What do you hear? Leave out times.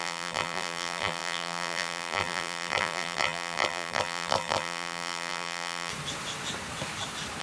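Large kitchen knife chopping green chillies on a wooden cutting board.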